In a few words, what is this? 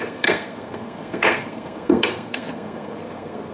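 wrench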